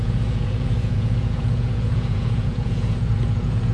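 Steady low mechanical hum, unchanging in pitch and level.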